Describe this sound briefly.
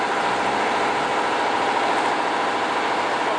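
Tatra 815 fire engine's diesel engine running steadily while it powers the water pump, with the hiss of the roof monitor's jet.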